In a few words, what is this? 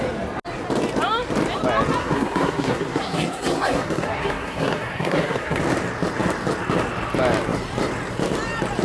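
firecracker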